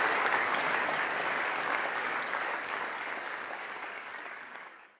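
Audience applauding, many hands clapping together, slowly fading away and cutting to silence near the end.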